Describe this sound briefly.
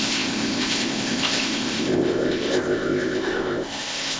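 Prawns wrapped in long beans being stir-fried in a wok, hissing and sizzling in hot oil and sauce over a gas wok burner as the ladle works them.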